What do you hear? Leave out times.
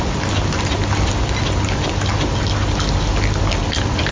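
Cats eating dry kibble: faint crunching, with a handful of sharp clicks spread through.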